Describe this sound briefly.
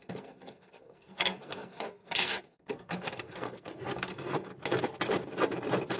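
Screwdriver working screws out of porcelain insulators on an old electric heater's metal casing: metal scraping and quick clicking. It comes in two long busy stretches.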